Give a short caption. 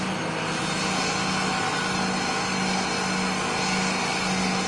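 Table saw running with a steady motor hum.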